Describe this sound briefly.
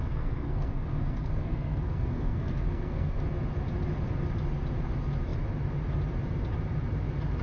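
Doosan DL250 wheel loader's diesel engine running steadily, heard from inside the cab, its pitch rising and falling briefly a few times.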